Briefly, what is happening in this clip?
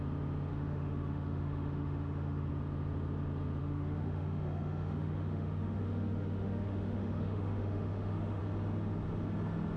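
Steady drone of a Van's RV-12's Rotax 912 flat-four engine and propeller in flight, heard inside the cockpit.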